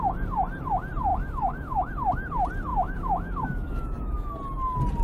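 A siren in fast wailing cycles, about three rising-and-falling sweeps a second, that changes about three and a half seconds in to a single long falling tone and cuts off suddenly near the end, over a low rumble.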